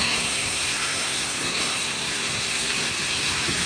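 Steady, even hiss of outdoor background noise, with an unsteady rumble low down and no distinct events.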